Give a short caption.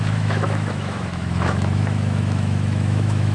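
Toyota Tacoma's engine running at low, steady revs as the truck crawls over rocks, with occasional crunches and scrapes from the tyres on stone.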